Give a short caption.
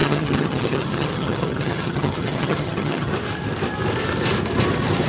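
Shopping cart being pushed across a hard store floor: a steady rumble from the wheels with a patter of small rattling clicks.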